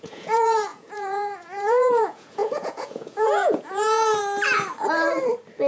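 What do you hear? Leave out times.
Young infant crying in a series of about five wavering wails with short breaks between them.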